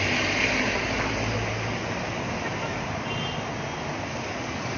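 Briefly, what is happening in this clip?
Steady road traffic: cars, a jeepney and motorcycles passing in several lanes, a continuous mix of engine hum and tyre noise.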